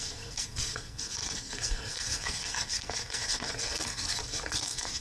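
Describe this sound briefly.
Brown packaging paper being torn by hand into a shape: a run of short, irregular rips and crackles, with crinkling as the sheet is handled.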